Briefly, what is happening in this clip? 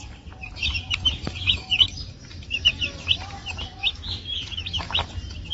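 A flock of domestic chicken chicks peeping nonstop: many short, high chirps overlapping one another.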